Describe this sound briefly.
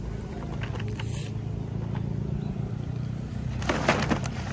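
Plastic toy blister packs rustling and crackling as they are handled and hung on branches, in brief bursts.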